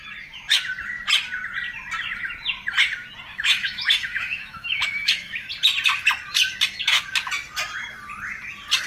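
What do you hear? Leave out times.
Bali myna (Bali starling) singing.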